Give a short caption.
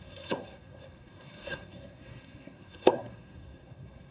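Carving knife whittling the rounded end of a wooden flagpole knob.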